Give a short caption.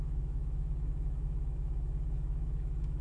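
Jeep's engine idling, a steady low rumble heard from inside the cabin.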